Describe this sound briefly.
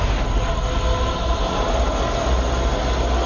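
Bulldozer's diesel engine running with a steady deep rumble as it pushes down trees and brush.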